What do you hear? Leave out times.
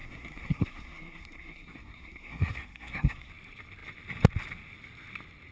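Giant Trance 1 mountain bike ridden over a dirt forest trail, heard through a GoPro's waterproof housing: steady tyre and rolling noise that builds as the bike picks up speed, with sharp knocks and rattles from the bike over bumps.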